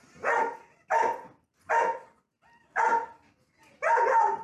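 A dog barking repeatedly: five barks, roughly one a second.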